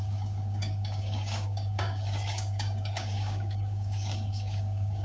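Half a lemon being twisted on a green plastic hand citrus reamer: faint, scattered ticks and rubbing, over a steady low hum.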